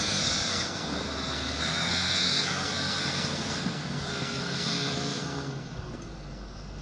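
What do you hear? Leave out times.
Fiat-Hitachi W190 wheel loader's diesel engine working hard under load while its bucket shoves rocks and soil over a gravel road, with grinding and scraping of stone.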